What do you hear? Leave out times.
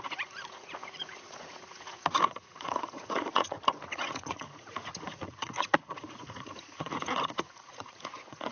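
Kayak paddling: water dripping and pattering off the paddle blades with small splashes, and a steady run of irregular clicks and light knocks.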